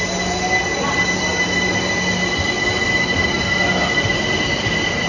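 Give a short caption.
London Overground Class 378 electric multiple unit pulling out of the station: a steady rumble of wheels on rail, traction motors whining with rising tones, and a high steady squeal over the top.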